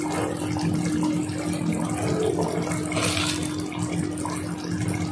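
Chicken curry cooking in a pan on a stove: a faint, steady sizzle and bubble under a low steady hum, with a couple of light utensil clicks at the start as the spice mix is added.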